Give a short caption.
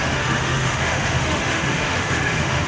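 Truck engine running and road noise, heard from inside the cab while driving at speed. A steady low drone.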